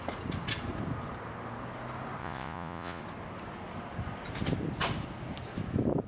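Rear cargo door of a Sprinter van unlatched with a sharp click about four and a half seconds in and swung open. The clunking runs for about a second and a half, over a steady background rumble.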